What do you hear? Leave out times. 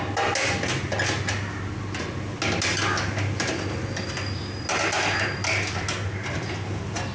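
Screwdriver clicking and scraping against the steel back panel of a desktop computer case as the power-supply screws are undone, with scattered knocks from the metal case being handled over a steady low hum.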